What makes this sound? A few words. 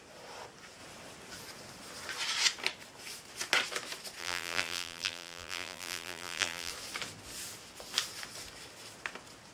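paper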